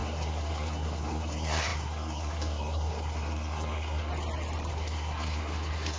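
Steady low rumble of a vehicle engine idling, with a constant hiss over it and a brief louder swell about one and a half seconds in.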